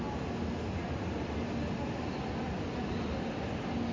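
E5 series Shinkansen pulling out alongside the platform: a steady rumble of the moving train with a faint low hum.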